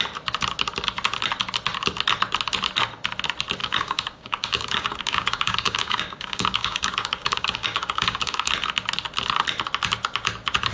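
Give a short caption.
Fully lubed Marspro Shooting Star mechanical keyboard being typed on in a fast, continuous run, first with linear red switches giving bright, crisp clacks.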